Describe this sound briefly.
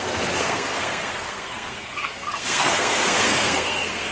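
Ocean surf breaking on a shore.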